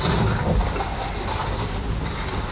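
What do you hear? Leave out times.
Irregular rubbing and scraping with scattered knocks, from hands and tools working on the stripped interior of a VW Beetle.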